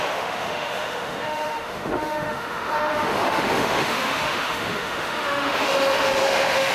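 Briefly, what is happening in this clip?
Wind rushing over the microphone of a camera on a moving bicycle, with road traffic going by on a multi-lane road.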